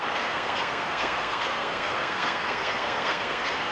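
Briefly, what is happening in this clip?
Steam locomotive sound.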